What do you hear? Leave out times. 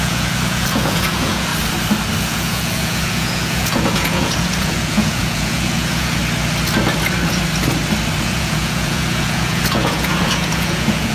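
Automatic cosmetics production-line machinery running: a steady mechanical hum with many short clicks and clacks from the moving parts.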